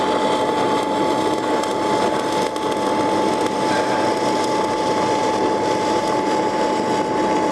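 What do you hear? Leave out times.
MIG/MAG welding arc from a 500-amp semiautomatic welder burning continuously while it lays a fillet seam in the flat (boat) position: a steady, loud crackle. A thin steady tone runs underneath it.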